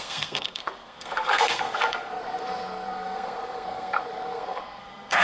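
Switch clicks as the Kawasaki Vulcan 1700 Voyager's ignition is turned on, then a steady electrical hum for a few seconds that cuts off. Near the end the starter engages and the 1700 cc V-twin fires.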